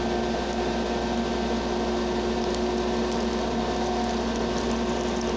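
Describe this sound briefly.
Steady electrical hum and hiss with several faint constant tones, with a few faint ticks as sticker sheets are handled.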